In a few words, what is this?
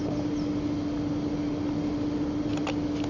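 deer antlers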